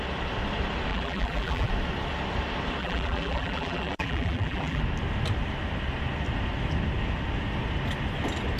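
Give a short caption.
Heavy diesel engine of a crane truck running steadily.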